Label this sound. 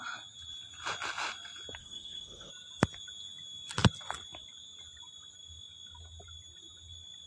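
whine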